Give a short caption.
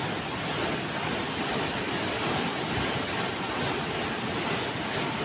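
A flooded, muddy river rushing past: a steady, dense rushing and churning of fast floodwater, the river in spate after heavy rain.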